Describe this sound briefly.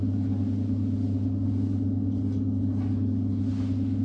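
ER9T electric multiple unit standing still, its electrical equipment giving a loud, steady, unchanging hum with a low and a higher tone.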